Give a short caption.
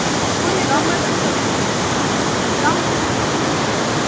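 Steady rushing roar of a waterfall cascading over rocks, with faint voices of people here and there.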